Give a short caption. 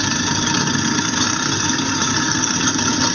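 Kitchen sink garbage disposal running steadily while grinding up a rotten lime, with tap water pouring into the drain.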